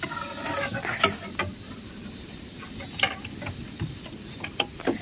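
Steady high-pitched insect drone, with scattered light knocks and taps.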